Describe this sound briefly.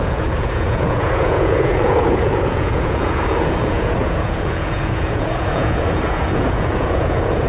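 Boeing 787-9 airliner's GEnx-1B turbofans at take-off power.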